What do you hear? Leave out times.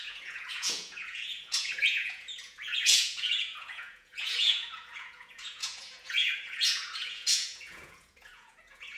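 Budgerigars chattering continuously, with frequent sharp squawks and chirps.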